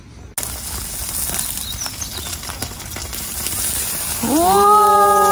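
Steak sizzling on a charcoal grill, with small crackles, starting suddenly about half a second in. Near the end comes a drawn-out voiced call, held level for about a second and a half.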